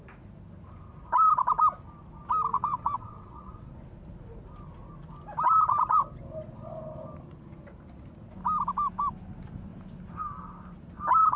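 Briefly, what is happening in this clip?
Zebra doves (perkutut) cooing.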